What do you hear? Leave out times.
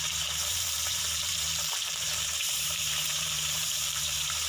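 Whole pomfret fish frying in hot oil in a metal kadai: a steady sizzle, with a low hum underneath.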